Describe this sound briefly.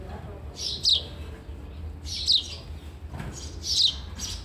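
Sparrow nestlings calling from the nest: short, high chirps, each falling in pitch.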